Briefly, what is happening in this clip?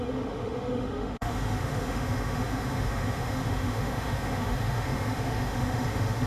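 Steady rush of air over the canopy inside a Duo Discus glider cockpit in fast gliding flight, with no engine running.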